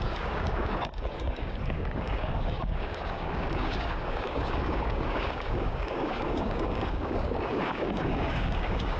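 Strong wind buffeting the microphone over the rush of breaking surf from a rough sea, with a couple of sharp clicks.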